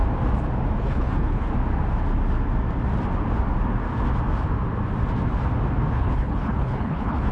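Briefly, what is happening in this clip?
Street traffic noise: motor vehicles running and passing, a steady rumble of road noise.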